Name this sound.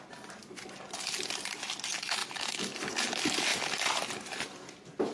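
foil wrapper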